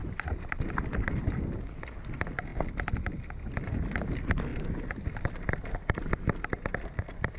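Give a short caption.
Mountain bike riding down a stony singletrack: wind buffeting the rider-mounted microphone, with many quick clicks and rattles from the bike and tyres over loose stones.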